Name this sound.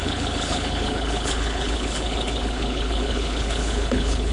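van engine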